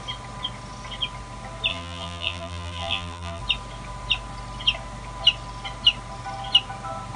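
Eaglet calling: a run of short, high chirps about every half second, growing louder, that stops about six and a half seconds in.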